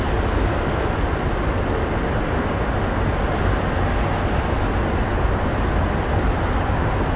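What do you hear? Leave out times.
Steady city traffic noise from a riverside road, a continuous low rumble of passing cars.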